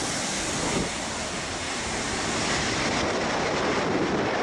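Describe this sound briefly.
Boeing 737's twin turbofan jet engines on landing approach, passing low overhead. A high engine whine falls in pitch as it goes over, over a steady jet roar that carries on as it descends toward the runway.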